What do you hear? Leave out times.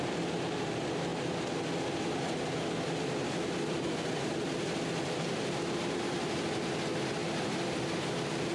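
Claas Jaguar self-propelled forage harvester and JCB Fastrac tractor running steadily under load while chopping corn silage: a continuous heavy engine and machinery drone with a steady hum.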